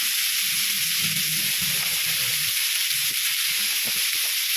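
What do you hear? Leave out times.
Meat and vegetables sizzling in a wok while a metal spatula stirs and scrapes them around the pan, with frequent clicks of the spatula against the metal.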